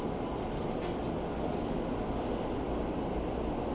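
Steady low rumble and hum inside a Tokyu 5050 series commuter train standing at a station platform, its air conditioning and onboard equipment running while it waits to depart.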